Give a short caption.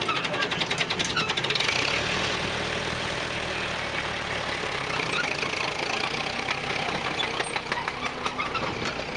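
Track-Marshall crawler tractor's diesel engine running steadily, its note shifting a little now and then.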